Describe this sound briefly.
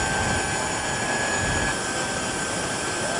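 Jet turbine running steadily on the ramp: an even rush with several steady high whine tones on top.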